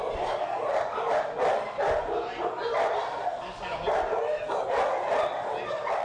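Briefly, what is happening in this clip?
Many dogs barking and yipping at once, a continuous overlapping din in a hard-walled kennel hall of chain-link runs, with people's voices underneath.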